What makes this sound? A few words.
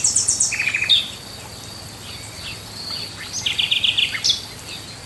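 bird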